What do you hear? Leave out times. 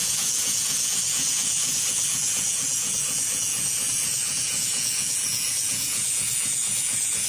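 HighTex 71008R heavy-duty automatic rope sewing machine: a few knocks as the rope is set in the clamp.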